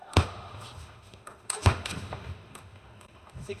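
Table tennis rally: sharp knocks of the ball off the bats and the table, ringing in a large hall. The two loudest knocks are about a second and a half apart.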